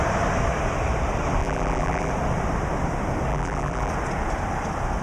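Steady low outdoor rumble with no distinct event.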